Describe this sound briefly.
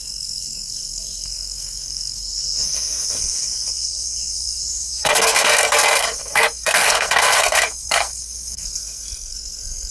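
Dry, uncooked fryums and appalam pieces rattling onto an aluminium plate and plastic bags rustling, in several loud bursts.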